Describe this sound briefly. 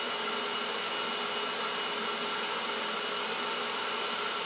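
A 2012 Hoover Tempo Widepath bagged upright vacuum cleaner running steadily in place: an even rush of air with a constant whine made of several steady tones.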